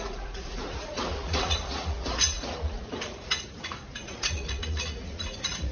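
Tent poles clinking and clacking against each other as they are handled and put into their fabric carry bag. The sound is a string of irregular light clinks with some low thumps.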